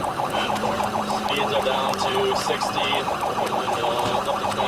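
Police car siren sounding a rapid, repeating warble, heard from inside the pursuing cruiser.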